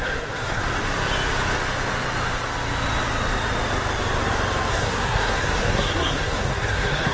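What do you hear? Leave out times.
Hero Karizma XMR 210's single-cylinder, liquid-cooled 210cc engine running under way, over a heavy rush of wind and road noise. The engine note drops out and returns several times, and it rises in pitch as the bike accelerates late on.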